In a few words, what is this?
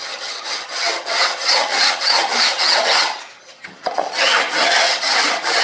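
sanding block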